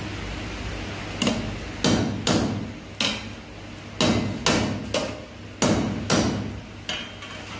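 Hand hammer striking the riveted hub of a pedestal fan's metal blade assembly. About a dozen sharp, irregular metallic blows begin about a second in, each with a short ring.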